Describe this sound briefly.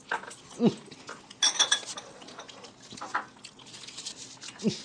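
People eating: chewing, crunching and slurping of pani puri and pizza.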